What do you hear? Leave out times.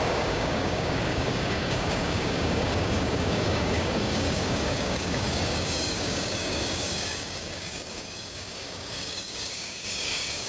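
Freight train rolling past, a steady rumble of wheels on rail.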